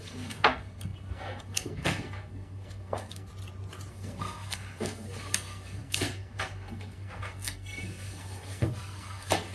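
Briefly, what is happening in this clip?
Boning knife cutting and scraping around the hip bone of a leg of lamb on a wooden butcher's block, with scattered clicks and knocks of the blade, bone and meat against the block, over a steady low hum.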